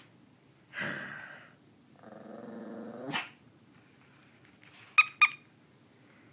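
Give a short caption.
Small white fluffy dog play-growling while tugging: a short growl.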